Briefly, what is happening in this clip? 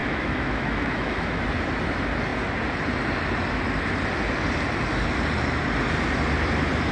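Steady traffic noise from a busy multi-lane city avenue: a continuous hum of passing cars.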